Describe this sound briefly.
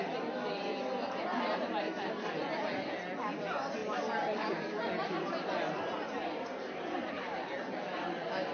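Crowd chatter: many people talking at once in a large room, a steady mix of overlapping voices with no single voice standing out.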